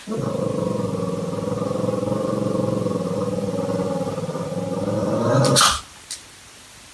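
Shih Tzu growling steadily for about five and a half seconds, breaking off with one sharp bark.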